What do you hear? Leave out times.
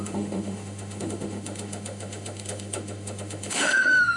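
Homemade tooting machine.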